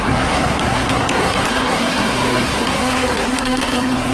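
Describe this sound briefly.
Diesel multiple unit moving slowly through the station, its underfloor diesel engines running with a steady hum and a low note that strengthens in the latter half.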